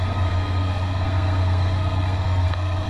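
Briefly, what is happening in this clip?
County 1454 four-wheel-drive tractor's diesel engine running steadily under ploughing load, heard close to its upright exhaust stack.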